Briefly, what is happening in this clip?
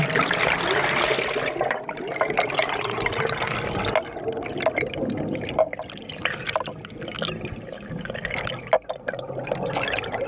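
Scuba exhaust bubbles rushing and gurgling past an underwater camera in uneven surges.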